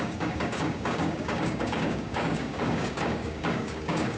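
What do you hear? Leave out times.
Big raindrops drumming on the roof overhead, a dense, irregular patter that goes on without a break.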